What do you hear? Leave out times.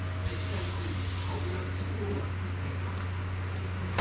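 Small clicks and rustling from hands working on a plastic FPV drone frame and its prop guards.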